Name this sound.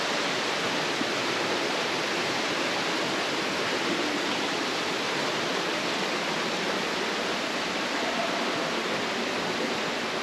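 water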